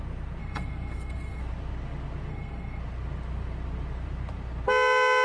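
Vehicle engine idling with a steady low hum, then one loud horn honk of about half a second near the end.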